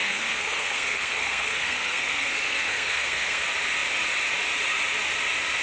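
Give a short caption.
Handheld hair dryer blowing steadily, its air rushing through wet hair as it is dried.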